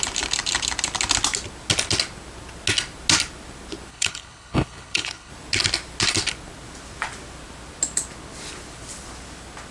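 Typing on a computer keyboard: a fast run of keystrokes for about two seconds, then single clicks and short clusters spaced out over the next several seconds, stopping a couple of seconds before the end.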